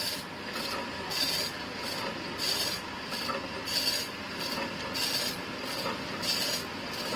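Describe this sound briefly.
Automatic frozen-meat slicer running and cutting a frozen meat block into curled slices.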